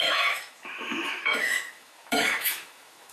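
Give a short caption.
A metal fork clinking and scraping against a ceramic plate while picking up fried noodles.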